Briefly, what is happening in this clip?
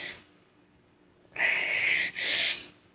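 A boy crying into his hand: two pairs of heavy, breathy sobbing breaths.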